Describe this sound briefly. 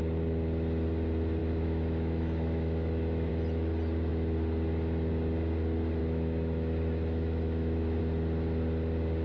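Single-engine light airplane's piston engine and propeller droning steadily in flight, heard from inside the cabin. The pitch and level hold even throughout: the engine is at constant power.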